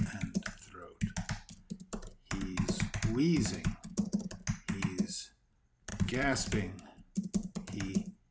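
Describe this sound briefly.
Typing on a computer keyboard in quick bursts of key clicks.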